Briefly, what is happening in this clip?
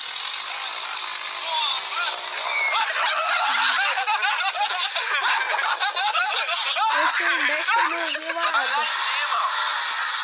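Indistinct voices calling out over a constant loud rushing noise, in a harsh, low-quality recording.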